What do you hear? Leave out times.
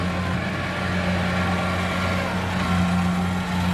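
Kubota DC70 combine harvester's diesel engine running steadily under load while the machine harvests and drives through soft mud, with a constant low hum.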